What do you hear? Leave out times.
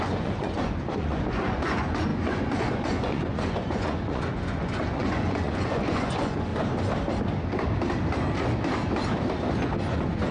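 A long container freight train rolling past. The wagons' wheels make a steady clatter of closely spaced clicks, unbroken throughout.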